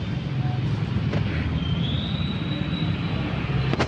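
Steady background rumble and hiss, with a faint high whine that starts a little under two seconds in, rises slightly and fades near the end.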